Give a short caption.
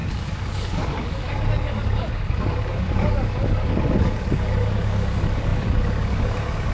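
Backhoe loader's diesel engine running steadily with a low rumble as the machine carries and tips a bucket of gravel, with people talking over it.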